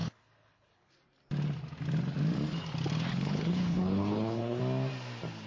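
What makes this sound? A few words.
tuk-tuk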